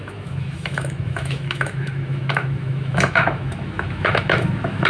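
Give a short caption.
Metal clinks and knocks as the gear shafts of a Suzuki Multicab manual transmission are handled and lifted from the case.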